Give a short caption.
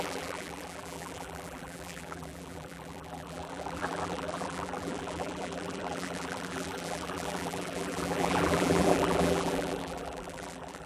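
Sea surf on a sandy beach.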